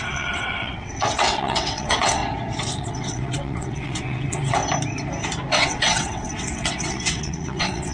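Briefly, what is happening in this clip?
Parakeet playing with a plastic ball toy on its cage floor: scattered clicks and knocks of the ball and beak against plastic and wire bars. A few bird calls break in.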